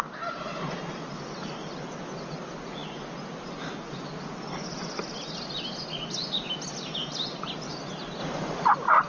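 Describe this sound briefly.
Turkey yelping.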